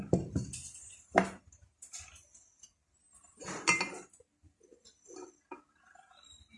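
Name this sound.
metal parts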